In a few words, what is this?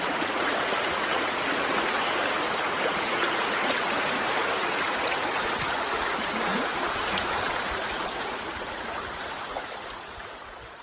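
river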